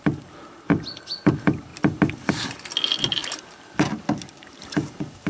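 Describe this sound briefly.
A big pike thrashing at the side of a small boat as it is landed by hand: irregular splashes and knocks against the hull.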